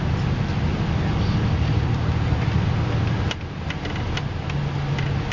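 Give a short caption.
Cabin sound of a 2002 MCI D4000 coach bus underway: a steady diesel engine drone with road noise.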